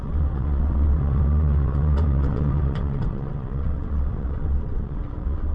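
Steady low rumble of a truck's engine and road noise inside the cab while driving, with a few faint ticks near the middle.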